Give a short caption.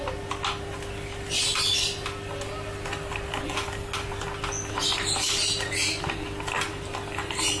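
Scattered light clicks, taps and brief scrapes of hands handling a metal-cased switching power supply on a plywood board, over a steady low hum.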